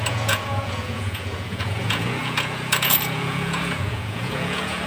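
Scattered light clicks and knocks as a plywood bearing block is handled on a threaded steel rod, over a steady low hum.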